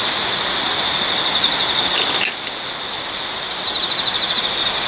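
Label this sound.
insect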